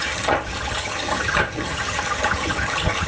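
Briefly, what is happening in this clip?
Water trickling steadily.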